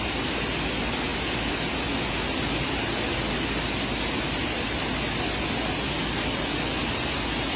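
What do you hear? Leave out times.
Mountain stream rushing down a steep rocky cascade: a loud, steady rush of white water.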